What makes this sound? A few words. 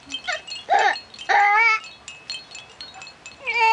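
toy bells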